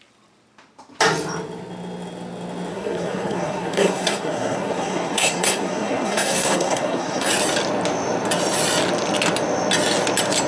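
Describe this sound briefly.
Two steel spatulas chopping and scraping M&M's candies into the rolled-ice-cream base on a steel cold plate.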